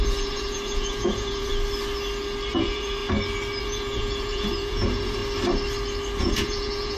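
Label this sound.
knocks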